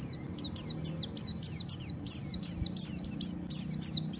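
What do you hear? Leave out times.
White-eye (pleci) chattering in its rough, rapid 'ngeriwik' call, the excited chatter that provokes a rival to answer.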